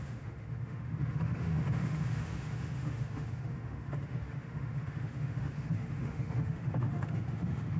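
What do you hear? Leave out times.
Car driving along a rough road, heard from inside the cabin: a steady low rumble of engine and tyres, with a few sharp clicks and knocks.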